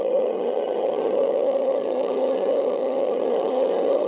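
Hydraulic pump of a Huina Kabolite K970-100S 1/14 RC excavator running with a steady whir, its pitch wavering slightly as the boom and rotating grab are worked.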